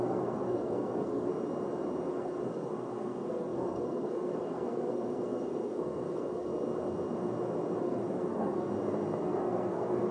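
Steady rushing room noise with a constant low hum inside a large aircraft hangar; no distinct events.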